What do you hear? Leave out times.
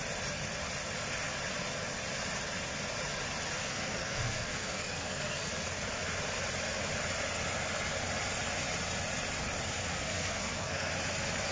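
Eurocopter EC135 helicopter running on the ground with its main rotor turning, spooling up for take-off.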